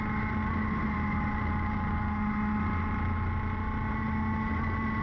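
Racing kart engine running hard at high, near-steady revs, its pitch dipping slightly in the middle, with wind and tyre noise on the onboard camera.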